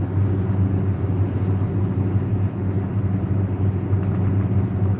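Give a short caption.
Steady low hum with a rumble underneath, unchanging throughout.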